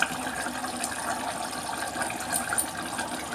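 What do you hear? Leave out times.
Thick prawn curry simmering in a clay pot on the stove: a steady watery bubbling hiss with a few faint clicks.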